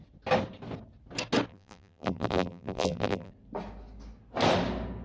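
Metal grill grates being set down on a gas grill over its bed of lava stones: a string of metal clanks and rattles. The last clank, about five seconds in, rings on briefly.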